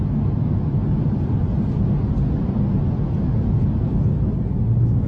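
Interior running noise of a high-speed train accelerating through about 150 to 175 km/h: a loud, steady low rumble with a faint hum under it.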